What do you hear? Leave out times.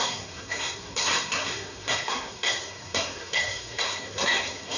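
Garlic frying in hot oil in a stainless steel pot, sizzling, while a metal spoon stirs it with repeated clinks and scrapes against the pot.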